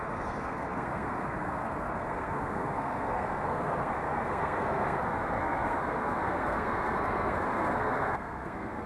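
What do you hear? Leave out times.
Steady, loud rushing outdoor background noise from a moving camera.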